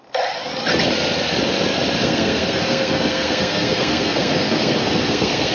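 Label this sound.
quadcopter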